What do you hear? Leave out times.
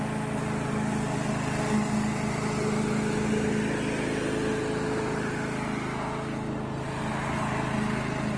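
Duricut 820 walk-behind lawn mower's 159cc single-cylinder four-stroke petrol engine running steadily while cutting grass, slowly growing fainter as the mower is pushed away.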